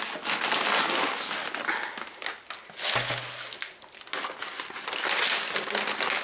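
Plastic bag of potting soil crinkling and rustling as it is handled, on and off.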